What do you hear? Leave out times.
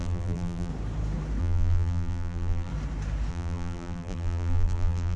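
Motorboat running under way, a steady low engine drone mixed with water and hull noise, heard from inside the canopied cockpit of an Amur boat.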